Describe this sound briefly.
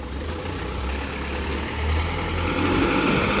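Diesel engine of a Hino 300 light refrigerated truck pulling away at low speed, a steady low hum growing louder as it drives closer.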